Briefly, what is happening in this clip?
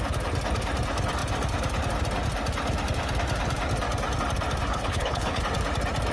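Diesel engine of a công nông, a Vietnamese homemade farm truck, running steadily with a fast, even knocking beat while the loaded truck sits bogged in soft ground.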